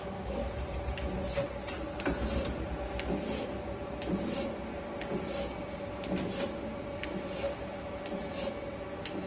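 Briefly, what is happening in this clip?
Freeport SGS-1632AHD surface grinder running its automatic finish-grinding cycle.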